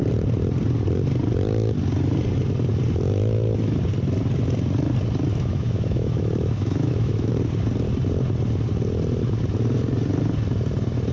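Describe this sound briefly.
Small off-road motorbike engine running under throttle on a rough dirt trail, its pitch rising and falling as the rider works the throttle, with rattling from the bike over the rocks.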